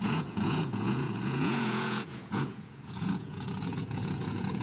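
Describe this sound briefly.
Supercharged big-block 540 V8 running on alcohol with a 14-71 blower, revving hard in a mud truck.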